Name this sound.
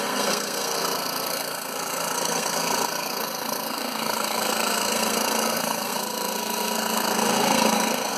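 scroll saw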